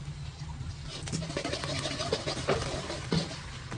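Metal spatula scraping and stirring sliced lemongrass and garlic in a hot wok, with sizzling that picks up about a second in and two sharp knocks of the spatula on the pan near the end. A steady low hum runs underneath.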